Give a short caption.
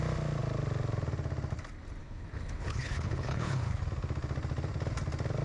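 Suzuki RM-Z450 supermoto's single-cylinder four-stroke engine running through an Akrapovic exhaust, revved up and let fall back several times while the bike stays in place. A few sharp clicks come in between the revs.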